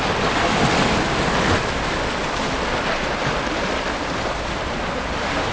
Wave Sound
Captation : ZOOM H6
Corse, France métropolitaine, France, 27 July 2022, 21:00